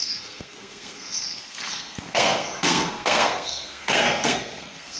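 Five sharp knocks in quick succession, each with a short echoing tail, in two groups of three and two, about half a second apart.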